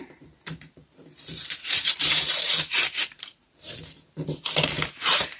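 Paper tearing: the sealed paper flap of a handmade paper advent-calendar cell being ripped open by hand, in two spells of short rips with crinkling, and a pause between.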